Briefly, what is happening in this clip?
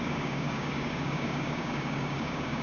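Diesel engines of parked fire trucks idling with a steady drone.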